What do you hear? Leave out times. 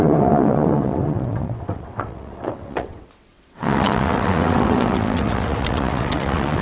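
Lift running.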